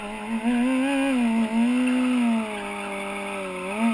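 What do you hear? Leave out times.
Stunt motorcycle engine revving, heard close from a camera mounted on the bike.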